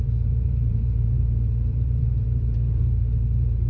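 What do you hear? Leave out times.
Engine and hydraulic drive of a large wire-rope winch running steadily: a deep, even drone with a faint higher whine that shifts slightly in pitch now and then, and a few light clicks.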